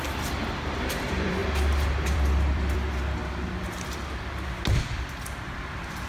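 A car door shut with a single sharp slam about five seconds in, preceded by a low rumble and a few faint clicks.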